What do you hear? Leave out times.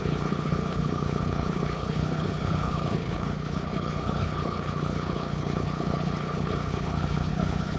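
Small gas engine of an Ariens 22-ton hydraulic log splitter running steadily, with a few brief dips in pitch.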